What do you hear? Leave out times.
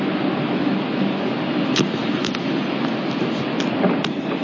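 A Bombardier R142 subway train running through the tunnel and into a station, heard from inside the car: a steady rumble of wheels on rail.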